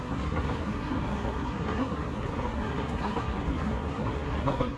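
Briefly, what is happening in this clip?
Izu-Hakone Railway 13000 series electric train running, heard from inside the front of the car: a steady rumble with scattered clicks from the wheels over the rails, and a whine that slowly drops in pitch.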